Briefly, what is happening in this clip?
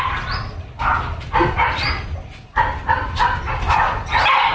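Puppies yapping and barking over and over in short, high-pitched calls.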